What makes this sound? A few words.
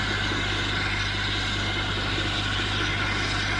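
steam locomotive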